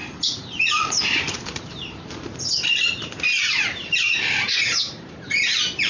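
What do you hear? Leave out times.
A group of caged Senegal parrots calling with many short, shrill squawks and whistles that sweep up and down in pitch, with wings flapping.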